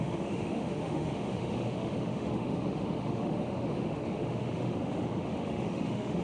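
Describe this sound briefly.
N scale model freight train rolling past close by: a steady rushing rattle of small wheels on the track.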